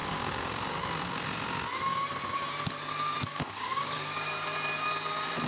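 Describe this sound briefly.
Parkside PDM600B2 mini wood lathe running, with a hand-held turning chisel cutting a spinning log.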